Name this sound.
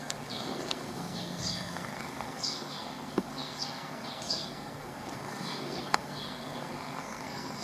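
bird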